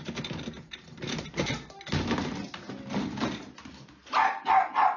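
Wire door of a plastic pet carrier rattling and clattering in quick, irregular bursts, with three loud bursts in close succession near the end.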